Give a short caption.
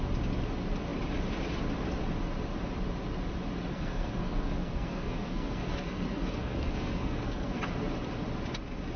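Strong blizzard wind blowing steadily.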